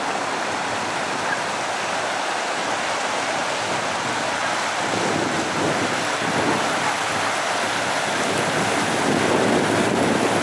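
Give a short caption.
Floodwater from an overflowing river rushing steadily across a road: a constant, even sound of running water.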